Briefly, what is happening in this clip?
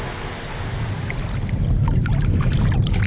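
Wind noise on the microphone.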